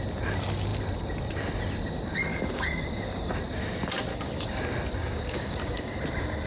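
Footsteps and rustling through dry leaf litter, grass and twigs, with scattered sharp clicks; the loudest click comes about four seconds in. Two brief high chirps sound about two and a half seconds in.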